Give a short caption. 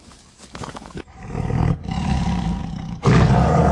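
A run of different animal calls.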